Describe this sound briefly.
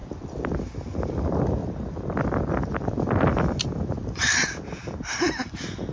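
Gusting wind buffeting the microphone.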